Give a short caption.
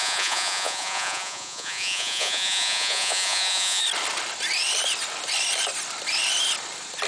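Electric motor and gears of a Tamiya TT-01 radio-controlled Subaru Impreza whining as it drives, the pitch sweeping up with each burst of throttle and falling away as it slows, again and again.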